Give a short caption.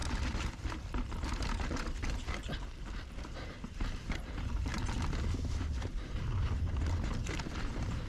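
Mountain bike rolling down a rocky dirt singletrack: tyres crunching over stones and the bike rattling and clattering with irregular knocks, over a low rumble that swells a couple of times.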